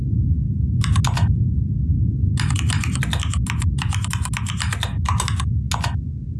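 Typing on a computer keyboard: quick runs of keystrokes in several bursts with short pauses between, over a steady low hum.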